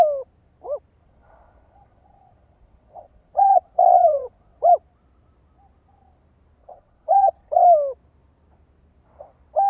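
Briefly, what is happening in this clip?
Spotted dove cooing.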